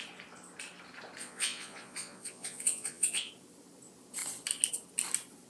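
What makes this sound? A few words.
plastic bottle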